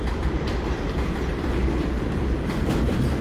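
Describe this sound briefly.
R46 subway train pulling into an elevated station: a rumble that grows louder as it approaches.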